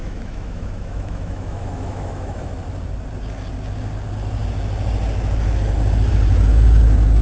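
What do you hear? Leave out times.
A car driving slowly past close by on a broken-up road.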